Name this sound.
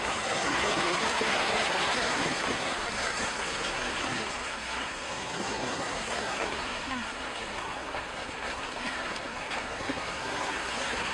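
waves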